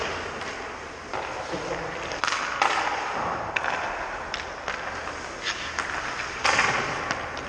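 Ice hockey sticks striking pucks and pucks hitting the goalie and the boards: several sharp cracks at irregular gaps, echoing through the arena, with skate blades scraping the ice in between.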